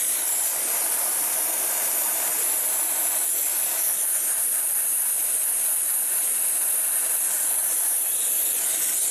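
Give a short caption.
Dry ice blasting gun blasting adhesive off an alloy wheel rim.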